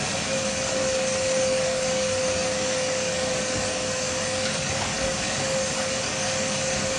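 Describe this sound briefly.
Steady machine drone: a single held whine that wavers slightly in pitch over an even rushing hiss.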